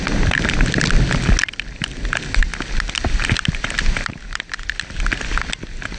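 Heavy rain in a thunderstorm, with raindrops striking the camera in many irregular sharp ticks. A low rushing noise under the ticks stops abruptly about one and a half seconds in.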